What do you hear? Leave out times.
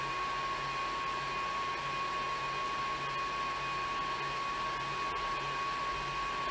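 Bicycle on an indoor trainer whirring under hard, steady pedalling at a cadence above 90 rpm, with a constant high whine over the rushing noise.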